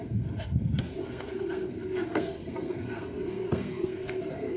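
Volleyball struck by hand during a rally: four sharp smacks about a second or so apart, over a faint steady background hum.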